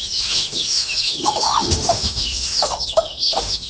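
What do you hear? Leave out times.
A mother hen clucking among her chicks, which peep continuously in quick, high chirps.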